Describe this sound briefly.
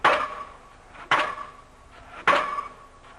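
Diesel pile hammer on a crane's leader driving a pile.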